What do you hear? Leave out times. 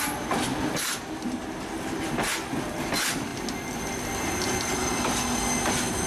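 Thello night train's passenger coaches rolling past behind a BB 36000 electric locomotive: a continuous rumble of wheels on rail with many sharp clacks over the rail joints.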